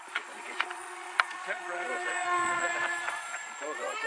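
64 mm electric ducted fan of a Hobbyking Sonic 64 RC jet whining steadily as it makes a pass, growing louder to a peak about two and a half seconds in and then easing off. A few sharp clicks sound in the first second and a half.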